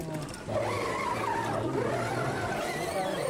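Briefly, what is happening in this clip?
Whine of a radio-controlled scale crawler's electric motor and geared drivetrain, rising and falling in pitch as the throttle changes.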